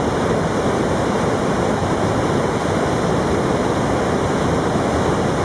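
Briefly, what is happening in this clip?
Steady rush of the Gave de Pau river running high through rapids, its large breaking whitewater waves making an unbroken wall of water noise.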